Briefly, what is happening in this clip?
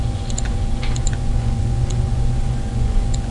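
Scattered computer-mouse clicks over a steady low hum, as field mappings are picked from drop-down menus.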